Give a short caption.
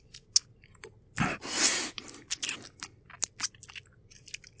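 Close-miked wet mouth sounds performed as a vampire biting and feeding at the neck: a dense run of sharp lip and tongue clicks with sucking and chewing noises.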